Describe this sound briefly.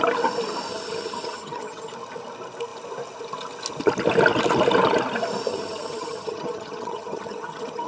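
Scuba diver's regulator breathing underwater.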